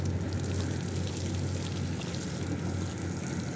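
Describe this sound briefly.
A steady low mechanical hum, like a motor or engine running evenly, with an even hiss over it.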